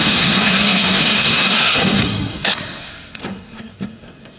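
Cordless drill bit spinning at a steady high whine as it drills out an aluminium rivet in the airframe, stopping about two seconds in. A couple of light clicks follow.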